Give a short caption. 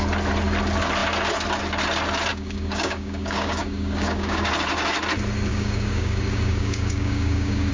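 A linked belt of dummy 25 mm cannon rounds clinking and rattling as it is handled, over a steady engine drone.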